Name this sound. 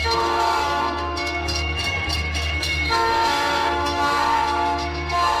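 train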